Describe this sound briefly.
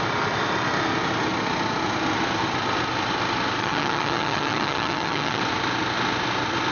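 Truck engine running with its belt-driven car A/C compressor, converted to an air compressor, pumping air into a small tank. The compressor is a little noisy, which the owner puts down to it being low on oil.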